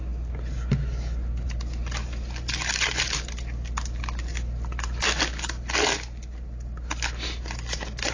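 Foil wrapper of a Panini Mosaic trading-card pack crinkling and being torn open, in short irregular rustling bursts, the loudest about six seconds in and a quick run of them near the end.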